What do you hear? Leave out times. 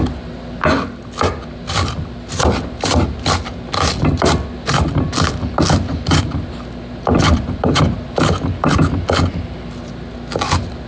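Large kitchen knife chopping onion on a wooden cutting board.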